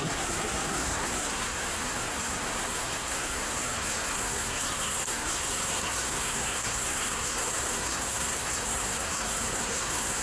Au bord de la route du Nant Fourchu dans un pré près du Chéran. criquets mélodieux quelques oiseaux .
France métropolitaine, France, 30 June, 17:30